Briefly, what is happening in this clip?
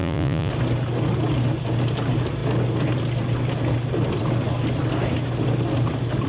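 Kenmore dishwasher running its wash cycle: a steady motor hum with water spraying inside the tub.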